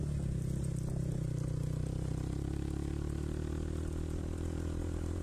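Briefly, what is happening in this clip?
Motorcycle engine running steadily as the bike rides along a rough dirt track.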